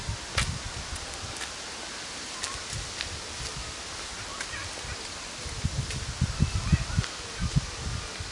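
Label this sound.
wind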